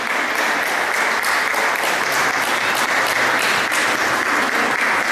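A crowd applauding steadily, a dense patter of many hands clapping.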